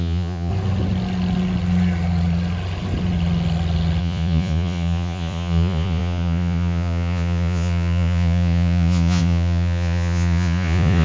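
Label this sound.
car exhaust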